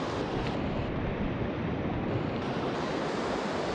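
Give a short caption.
Steady wash of a mountain creek's flowing water running over rocks and riffles.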